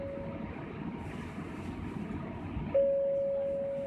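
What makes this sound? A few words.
chime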